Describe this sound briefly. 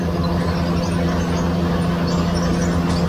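Wheat-cleaning sieve machine running with a steady hum, wheat grains rattling continuously over its vibrating perforated screen.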